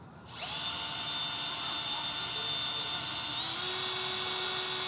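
Bosch Professional cordless drill starting about half a second in and running at speed as its bit drills into the base of a terracotta clay pot: a steady high motor whine that steps up in pitch about three seconds later, then stops abruptly.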